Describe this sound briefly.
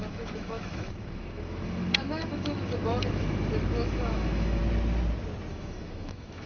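Optare Versa single-deck bus engine and running noise heard from inside the passenger saloon while the bus is moving.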